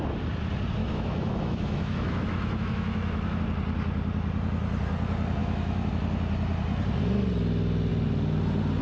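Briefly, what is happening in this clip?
Motorcycle engine running under way.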